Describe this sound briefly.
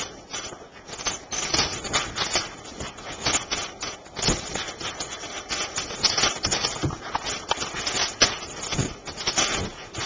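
Soft Coated Wheaten Terrier's claws clattering fast on a tile floor as it spins and scrambles about: a dense, uneven run of clicks.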